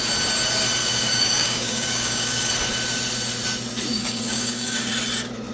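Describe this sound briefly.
Bandsaw cutting through a wooden block: a steady high hiss of the blade in the wood over the saw's humming motor.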